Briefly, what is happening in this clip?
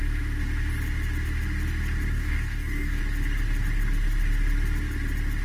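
Mariner outboard motor pushing a small boat along, running at a steady, unchanging speed with a constant low drone.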